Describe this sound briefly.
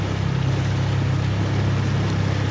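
Yamaha 25 hp outboard motor running steadily at an even cruising speed, pushing an inflatable boat along. It makes a constant low drone with no revving up or down.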